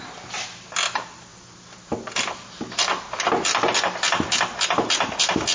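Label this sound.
ratchet wrench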